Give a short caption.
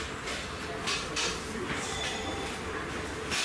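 Puffing on a tobacco pipe while lighting it with a match: a string of short, soft draws and pops at the lips, unevenly spaced, about eight in all.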